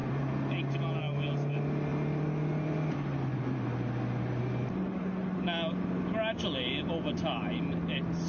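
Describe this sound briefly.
Saab 900's 16-valve turbocharged four-cylinder engine heard from inside the cabin while driving.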